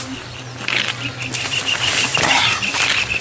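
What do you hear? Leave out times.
Scattered rustles and knocks of a boy pushing through undergrowth and climbing a small tree.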